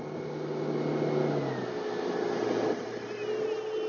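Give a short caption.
Motorboat engine towing a tube at speed, over rushing water and spray.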